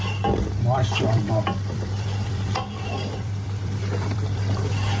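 A wooden spatula stirring and scraping lamb chops in thick masala in a metal pot as it sizzles over the heat, with one sharp knock about halfway through, over a steady low hum.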